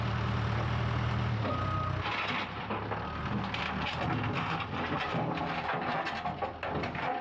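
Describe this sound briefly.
Case 580K backhoe loader's diesel engine running steadily as the loader bucket dumps and scoops gravel and dirt.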